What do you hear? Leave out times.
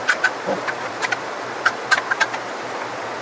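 Handling noise from a hunting rifle and its composite stock: scattered light metallic clicks and taps in small bunches as the barreled action is fitted back into the stock.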